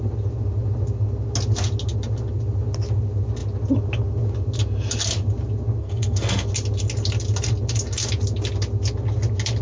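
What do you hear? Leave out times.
Crackling and clicking of the plastic film lid and tub of a pack of momen tofu being picked at and peeled open over a stainless steel sink, over a steady low hum.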